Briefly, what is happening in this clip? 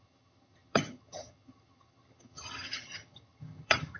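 Eating at a table: utensils click against ceramic plates and a bowl a few times.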